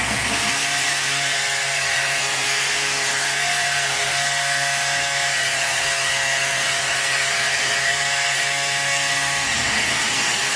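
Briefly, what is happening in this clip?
Electric hand mixer switched on and running steadily, its twin beaters whisking cake batter in a glass bowl.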